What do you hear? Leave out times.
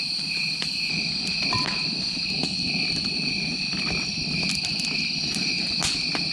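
Steady chirring of insects such as crickets, a continuous high two-toned drone, with a few sharp clicks.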